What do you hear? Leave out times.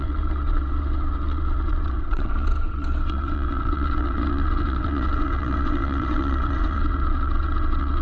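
Pit bike engines running on a track, with the revs rising and falling a few times over a heavy, steady low rumble.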